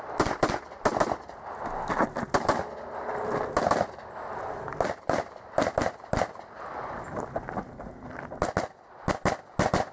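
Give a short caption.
Pistol shots fired in quick pairs and short strings, with brief pauses between groups, as in a practical-shooting stage run.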